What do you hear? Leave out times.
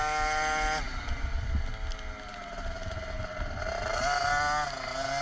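KTM SX 50's small two-stroke single-cylinder engine heard from on board the bike, revving high and dropping off again and again as the throttle is worked around a motocross track.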